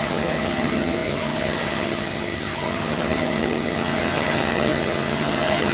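Vacuum cleaner motor running steadily, a constant drone with a held hum.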